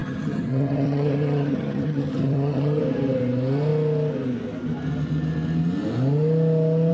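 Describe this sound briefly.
Fiat Marea's turbocharged five-cylinder engine revved over and over, the pitch climbing and dropping with each blip.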